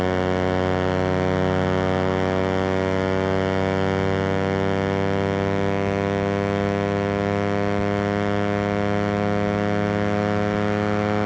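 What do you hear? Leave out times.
Suzuki GSX-R150's single-cylinder engine running at speed with a steady, unchanging pitch, a constant drone with no rises or drops.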